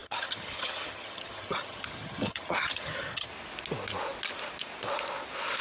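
Two dogs eating fish scraps from a woven basket: wet chewing and snuffling, with many short irregular clicks.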